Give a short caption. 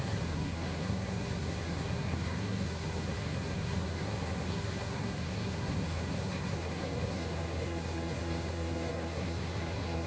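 Helicopter in flight: a steady engine and rotor drone made of several constant low tones over a rushing hiss.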